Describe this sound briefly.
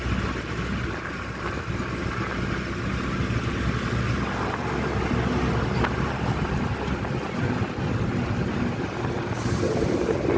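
Steady engine and road noise of a moving vehicle crossing a bridge, heard from inside it.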